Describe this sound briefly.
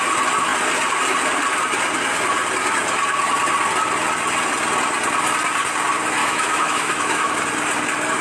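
Areca nut cracking machine running under load, driven by a small stationary engine, with nuts clattering through the cracker.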